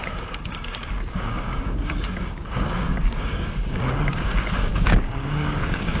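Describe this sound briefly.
Mountain bike being ridden along a dirt trail: wind buffeting the camera's microphone, tyres rolling over dirt and leaf litter, and the bike rattling over bumps.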